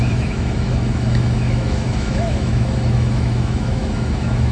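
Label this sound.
bamboo stakes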